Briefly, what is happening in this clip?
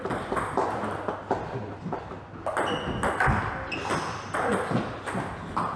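Table tennis ball clicking back and forth off the paddles and table during a rally, with more ball clicks from games at other tables in the hall.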